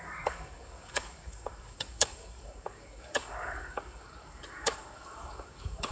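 Scandi-ground Cudeman 148M bushcraft knife carving a point on a small stick: irregular sharp clicks as the blade bites and catches in the wood, with faint scraping between them.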